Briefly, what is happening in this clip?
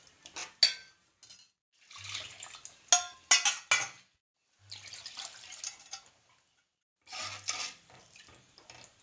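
Slotted steel ladle stirring and clinking against the pan while water is poured into thin gram-flour sambar, in intermittent bursts of sloshing and scraping with a few sharp clinks.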